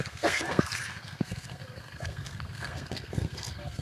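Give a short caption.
Men's voices talking in the background, broken up, with scattered short clicks and knocks throughout.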